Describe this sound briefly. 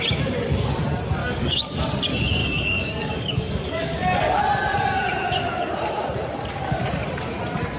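Indoor volleyball play: the ball being struck and bouncing on the wooden sports-hall court, with repeated sharp impacts, a few short high sneaker squeaks and players shouting calls, all echoing in the large hall.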